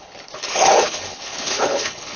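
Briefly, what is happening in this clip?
A Dogo Argentino and a Patterdale terrier play-fighting.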